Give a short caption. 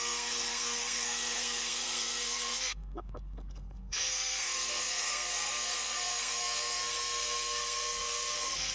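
Bosch GWX 18V-15 SC cordless mini angle grinder with a multi-material disc running steadily while cutting through 16 mm ribbed steel rebar.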